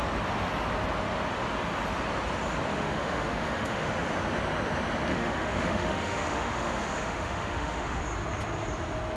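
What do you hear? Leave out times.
Steady noise inside a moving cable car gondola, a low rumble and hiss of the cabin running along its cable.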